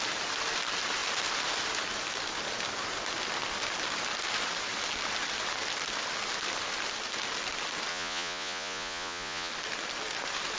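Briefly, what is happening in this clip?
Steady rain falling.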